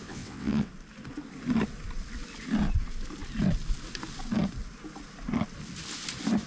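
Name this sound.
rhinoceros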